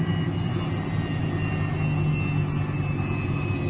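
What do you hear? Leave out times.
Luxor WM 1042 front-loading washing machine spinning an unbalanced load and winding down.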